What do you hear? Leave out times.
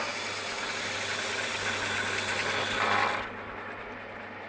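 Axminster AS609 belt and disc sander running.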